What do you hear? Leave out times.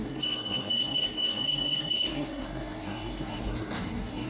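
Bangkok BTS Skytrain door-closing warning.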